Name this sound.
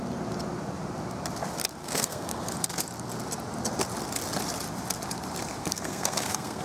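traffic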